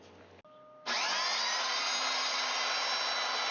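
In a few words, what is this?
power tool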